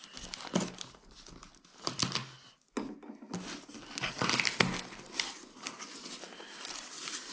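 A small knife slitting the packing tape on a cardboard box, then the tape tearing and the cardboard flaps being pulled open: a run of scrapes, rips and rustles, with a short pause about two and a half seconds in.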